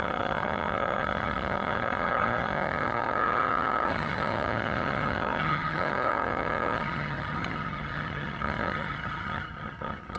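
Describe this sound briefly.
Motocross motorcycles racing, their engines revving up and dropping off over and over. The sound swells several times as bikes come closer and fades between.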